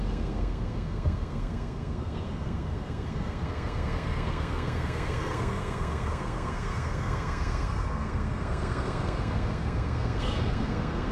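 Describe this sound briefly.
Road traffic: a steady low rumble of passing vehicles, growing slightly louder.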